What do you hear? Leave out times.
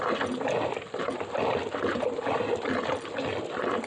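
Hand milking of a cow into a steel bucket: milk squirting from the teats in a quick, steady rhythm of jets.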